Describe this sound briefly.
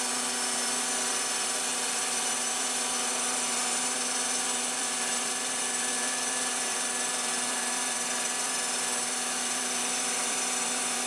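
Phlatprinter CNC router cutting a fibreglass sheet: the spindle runs at a steady whine made of several constant tones, with no change in pitch or loudness.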